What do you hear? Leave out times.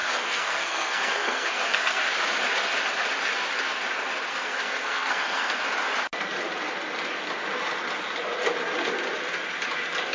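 Model railway train of tank wagons running along the track behind a model steam tank locomotive: a steady running noise of wheels on rail, broken by two brief dropouts.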